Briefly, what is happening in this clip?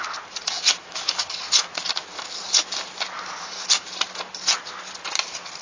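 Small folding knife blade slicing through a sheet of paper.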